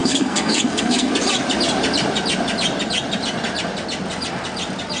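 PCC streetcar passing close and pulling away, its running rumble slowly fading. A rapid, even ticking, about five or six ticks a second, sounds throughout.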